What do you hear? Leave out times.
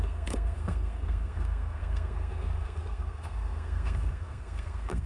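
Sharp plastic clicks of buttons, switches and a flip cover being pressed in an SUV's cargo-area trim.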